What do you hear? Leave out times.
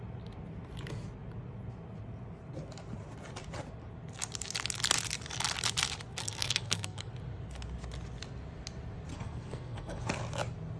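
Hands handling small unboxed parts and plastic packaging.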